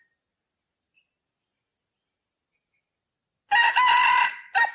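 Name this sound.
junglefowl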